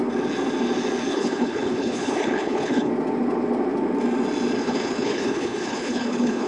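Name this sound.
bench grinder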